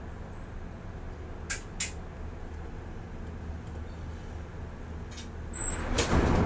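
Container gantry crane machinery humming steadily, heard from the operator's cab, with a few sharp clicks and a rushing hiss that swells about six seconds in and fades away.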